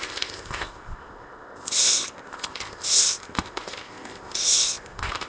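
Fly line being pulled out by hand, three quick pulls about 2, 3 and 4.3 seconds in, each a short zipping scrape, with small clicks from handling the line and rod.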